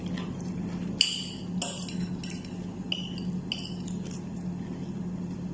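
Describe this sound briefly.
Eating by hand from a plate: irregular light clicks and clinks throughout, over a steady low hum.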